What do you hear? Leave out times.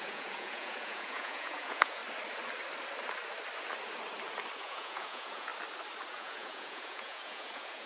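Steady rush of running water.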